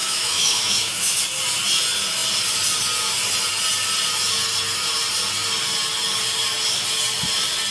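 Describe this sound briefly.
Steady scratchy rubbing of fingers working the rubber anode cap on a CRT picture tube, close to the microphone.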